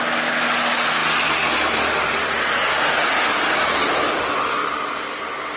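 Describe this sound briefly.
A bus's engine and tyre noise building as it drives past close by, over a steady engine hum.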